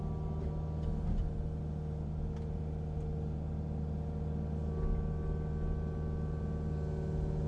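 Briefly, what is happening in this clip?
Engine of land-clearing heavy machinery running steadily at a constant speed while trees are knocked down and pushed into piles.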